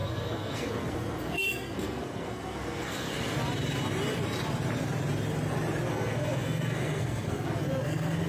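Busy market street ambience: motorcycles and other traffic running, with people's voices in the background. A vehicle horn sounds briefly, high-pitched, about one and a half seconds in.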